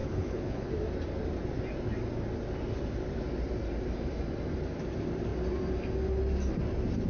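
Engine and road noise inside a moving vehicle: a steady low rumble with a constant hum, growing a little louder about five and a half seconds in.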